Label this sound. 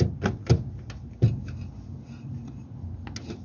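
hand tools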